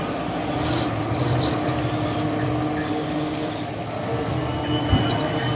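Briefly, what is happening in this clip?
An aging Top Spin thrill ride running its cycle: a steady mechanical hum from its drive, with creaks from the moving structure.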